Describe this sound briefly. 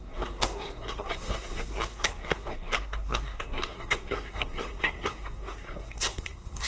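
Close-miked chewing and crunching of spicy green papaya salad with rice noodles: a dense, continuous run of crisp crunches.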